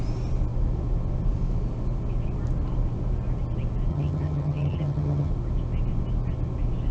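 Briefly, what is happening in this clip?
A steady low hum with background noise at an even level, with faint, indistinct voices.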